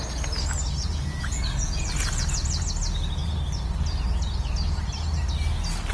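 Small birds chirping and trilling, with a quick run of repeated notes about two and a half seconds in, over a steady low rumble.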